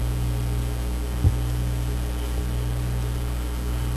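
Steady electrical mains hum in the recording, with one brief tap about one and a half seconds in.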